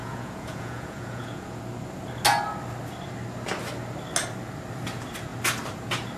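A handful of light clinks and taps from metal tools or parts being handled on the engine. The loudest comes about two seconds in with a brief ring, followed by several softer ones over the next few seconds, over a faint steady hum.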